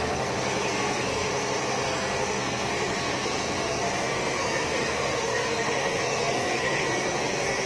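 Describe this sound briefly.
Steady background hum and hiss with a faint, high whine that wavers slowly in pitch, like machinery running somewhere in a workshop.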